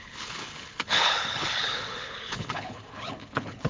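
Thin plastic shopping bag rustling and crinkling as it is handled. A sharp click about a second in is followed by the loudest stretch of rustling, about a second and a half long, then smaller crinkles.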